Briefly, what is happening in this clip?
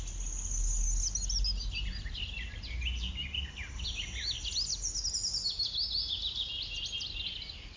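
Several birds singing and chirping at once: a continuous stream of short high trills and quick rising and falling notes, over a faint low rumble.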